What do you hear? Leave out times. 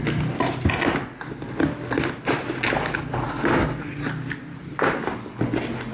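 Irregular rustling and crinkling of a laptop's protective wrapping sheet and cardboard box being handled, with a few sharper knocks of cardboard.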